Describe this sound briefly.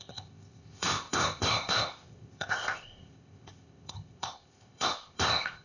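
Steel punch striking the Honda Beat crankshaft assembly: sharp metallic taps in quick clusters of three to five.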